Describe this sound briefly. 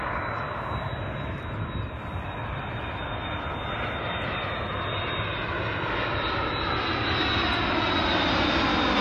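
Airbus A330-300 jet airliner on final approach with its landing gear down, flying low overhead.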